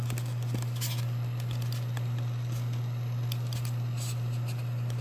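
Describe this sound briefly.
Steady low electric hum from a small motorized display turntable. Faint, scattered light clicks and scrapes sound over it.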